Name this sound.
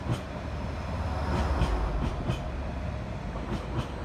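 train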